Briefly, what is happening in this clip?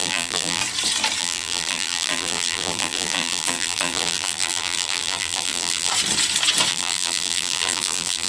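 A metal spoon beats raw eggs and sugar in a small steel bowl.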